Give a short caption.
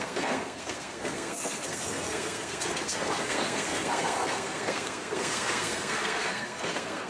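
Loaded flatcars of a freight train rolling past close by: a steady rumble of steel wheels on rail with a continuous clickety-clack.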